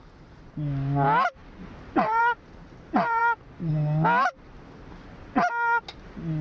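A hand-blown goose call honking in a steady cadence: about seven loud honks, roughly one a second. Some start as a low moan that breaks upward, others are short high notes.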